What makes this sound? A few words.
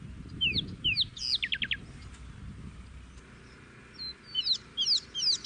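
songbird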